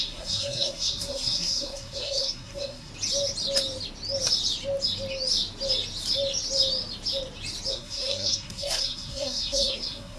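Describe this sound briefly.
Many small birds chirping continuously.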